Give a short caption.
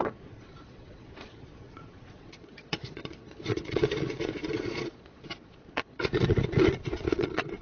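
Metal parts of a rusty cast-iron coffee grinder being handled during disassembly: scattered clinks, knocks and scraping of iron parts against each other and the bench.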